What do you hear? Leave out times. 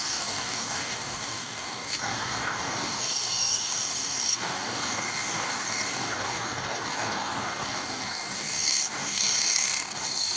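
Woodworking machinery cutting wood.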